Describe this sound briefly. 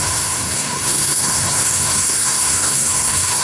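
Motor-driven wire wheel running with a steady hum, its bristles hissing against small metal rifle parts held to it to strip rust and polish them.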